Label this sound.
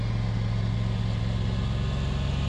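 lawn mower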